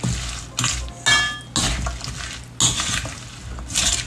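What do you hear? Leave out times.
A few sharp clinks and knocks of hard objects.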